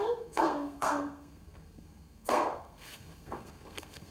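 A child clapping a short rhythm pattern with her hands: three claps about half a second apart, then a pause and one more clap about a second and a half later. She is clapping a rhythm to be checked against written notation.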